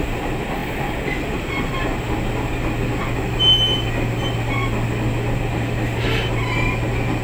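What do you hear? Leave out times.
Passenger train running along the line, heard from inside the carriage: a steady rumble of wheels on rail with a constant low hum.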